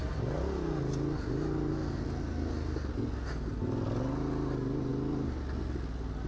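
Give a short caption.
Yamaha Ténéré 700's parallel-twin engine running on the move, its pitch rising and falling repeatedly with throttle and gear changes.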